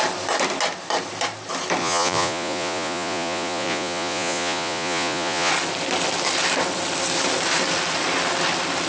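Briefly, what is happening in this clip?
Vegetables and sauce sizzling in a hot wok as a spatula stirs and scrapes, with runs of quick knocks and clatters of the spatula against the pan; cooked rice is tossed through the sizzling mix.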